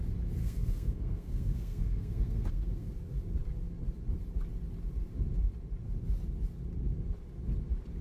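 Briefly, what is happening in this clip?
Car driving on a wet road: a steady low rumble of tyres and engine.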